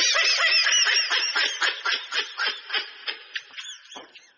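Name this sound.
laughter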